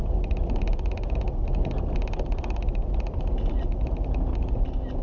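A 4x4 rolling slowly over a gravel track, heard faintly: a steady low rumble with a fast run of light clicks and rattles.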